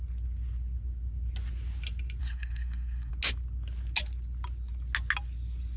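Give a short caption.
A drink can being opened by its pull-tab: a few sharp metallic clicks as fingers work the tab, ending in a close double crack.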